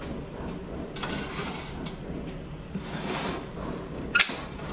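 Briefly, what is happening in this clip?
Metal parts of a Mercedes 722.9 automatic transmission being slid and seated inside its aluminium case: short scrapes and light clicks.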